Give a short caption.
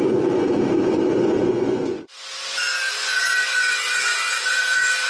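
A steel punch struck with a hammer on a red-hot steel bar on the anvil.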